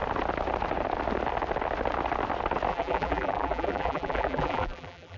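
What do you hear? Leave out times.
Horses galloping.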